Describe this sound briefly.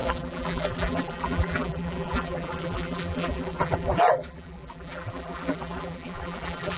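A puppy splashing and pawing at the water in a plastic kiddie pool.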